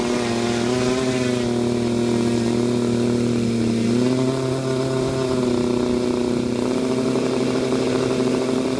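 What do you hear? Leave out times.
Homemade R/C tricopter's electric motors and propellers, heard from its onboard camera: a short beep.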